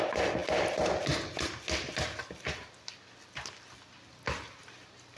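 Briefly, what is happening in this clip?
Pizza dough kneaded by hand in a plastic mixing bowl: a quick run of soft thuds and taps as the dough is pressed and slapped against the bowl.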